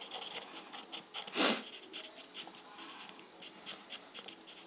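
Felt-tip marker scratching in quick short strokes over a piece of dry penne pasta as it is coloured in brown. A brief, louder breath about one and a half seconds in.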